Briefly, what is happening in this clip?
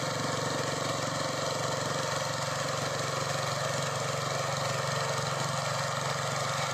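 Modified garden pulling tractor's engine idling steadily.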